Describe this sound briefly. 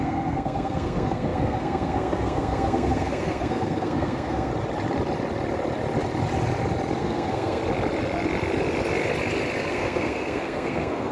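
Motorcycle engine running under way, with wind and road noise.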